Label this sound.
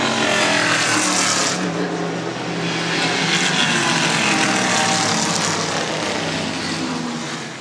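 race car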